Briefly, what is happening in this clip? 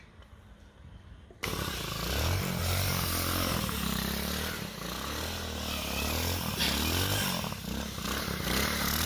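A 110cc pit bike engine mounted on a mobility scooter, revving up and down repeatedly up close as the scooter spins circles.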